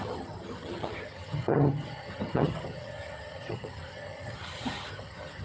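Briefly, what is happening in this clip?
Plywood wall panel being handled and pushed into place against a wooden wall frame: a few sharp knocks.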